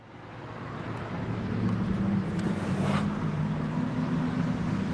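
Outdoor road traffic noise: a steady rumble with a low hum, rising over the first couple of seconds, and a short hiss about three seconds in.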